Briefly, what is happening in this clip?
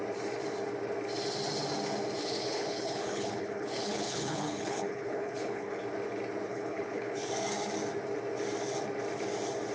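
Wood lathe running with a steady hum while a hand chisel cuts into the spinning wooden blank, the scraping of the cut coming and going in spells as the tool works.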